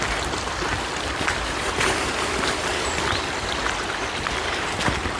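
Steady rush of a small stream flowing, with soft footsteps about every half second or so.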